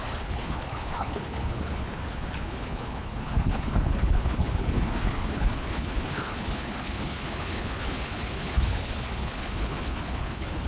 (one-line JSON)
{"title": "Pamplona, Navarra, España - afeternoon in the middle of the Ciudadela", "date": "2016-08-12 13:16:00", "description": "Ciudadela's Park. TASCAM DR-40", "latitude": "42.81", "longitude": "-1.65", "altitude": "450", "timezone": "Europe/Madrid"}